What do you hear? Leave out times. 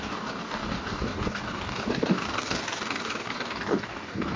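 Small outboard motor on a dinghy running steadily at low speed.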